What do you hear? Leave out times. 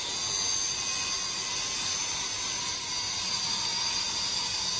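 Electric hand drills running with a steady high-pitched whine and grinding noise as they work into the steel-faced EPS sandwich panels.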